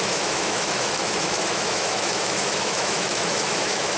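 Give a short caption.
A small waterfall with water falling in thin streams and drops down a mossy rock face, making a steady spattering rush.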